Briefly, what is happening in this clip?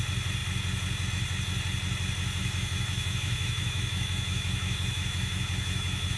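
Ford 6.0 Power Stroke V8 turbo-diesel of a 2007 F-350 idling steadily, with a steady high whistle from its turbocharger over the low engine pulse.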